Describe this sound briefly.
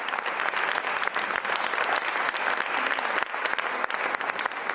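Audience applauding.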